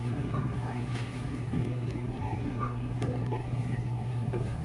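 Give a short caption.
Shop ambience: a steady low hum with faint scattered ticks and knocks, and a couple of faint short beeps.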